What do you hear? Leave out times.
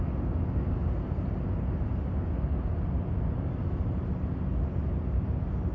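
Low, steady jet rumble of a Boeing 777 rolling along the runway, with wind buffeting the microphone.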